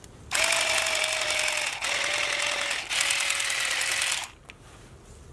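Black & Decker hedge trimmer running in three bursts, each a second or more long, with two brief pauses, its blades cutting through a tray of cilantro microgreens.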